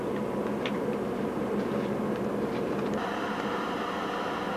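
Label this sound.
knock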